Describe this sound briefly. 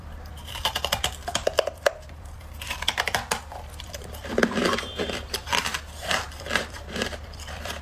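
Freezer frost crunching and crackling as it is bitten and chewed, with scraping and rustling as fingers break off chunks of frost in a plastic tub. A steady low hum runs underneath.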